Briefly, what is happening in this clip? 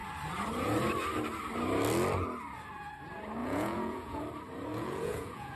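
Dodge Charger SRT's V8 revving up and down over and over during donuts, with the spinning rear tires squealing and skidding on the pavement.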